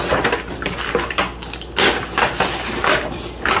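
Paper gift bags rustling and crinkling as they are handled, with a few sharp crackles, the loudest about halfway through.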